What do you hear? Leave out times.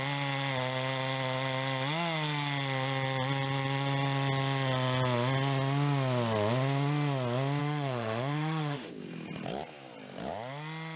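Muffler-modded Jonsered 920 big-bore two-stroke chainsaw cutting through a log at full throttle. The engine note keeps sagging under load and picking back up.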